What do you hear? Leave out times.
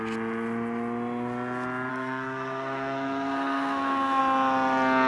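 Gasoline engine of a large radio-controlled Extra 260 aerobatic plane, a DLA 64 twin-cylinder two-stroke, droning in flight.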